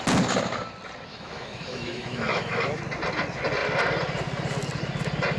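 A recovered crude bomb detonated by a bomb disposal team: one sharp, very loud blast with a rumbling echo that fades over about a second. A low pulsing drone and voices follow.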